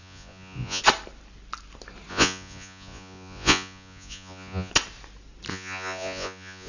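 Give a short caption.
Wet mouth pops and smacks of fingers being sucked and licked clean of milkshake.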